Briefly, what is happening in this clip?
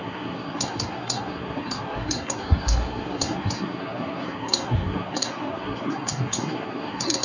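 Computer mouse clicks and keyboard key presses at an irregular pace while 3D models are moved and rotated, over a steady background hiss and hum, with a few dull low thumps.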